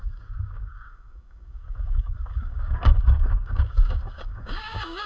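Onewheel electric board rolling over a dirt trail: a steady low rumble of tyre and wind on the mic, with knocks as the wheel goes over roots about three to four seconds in, and a short whine that rises and falls about five seconds in.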